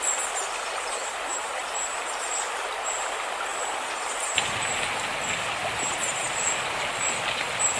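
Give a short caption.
Steady rush of the swollen, flooding Dikhow river.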